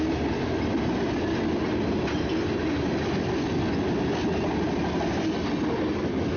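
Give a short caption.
Covered hopper cars of a BNSF grain train rolling past: a steady rumble of steel wheels on rail with clickety-clack over the joints, and brief high wheel squeals a few times.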